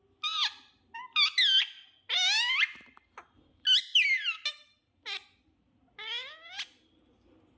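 Pet parrot calling: about eight short, high calls over six seconds, each sliding sharply in pitch, several sweeping steeply upward.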